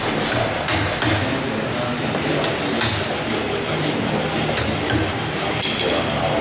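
Hammer blows on the timber of a wooden ceremonial royal boat under construction: a handful of sharp, irregular knocks over a steady background din.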